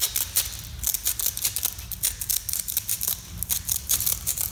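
Scissors cutting through sandpaper, a quick, irregular run of crisp snips, several a second.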